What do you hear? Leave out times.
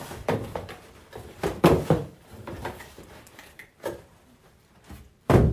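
Cardboard shipping boxes being handled, tipped and set down on a table: a string of thumps, knocks and scrapes.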